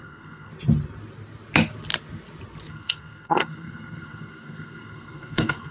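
Scissors snipping into rubber stress balls: a handful of sharp snips and clicks, the loudest about two seconds in and again near the end, with a dull soft squish about a second in.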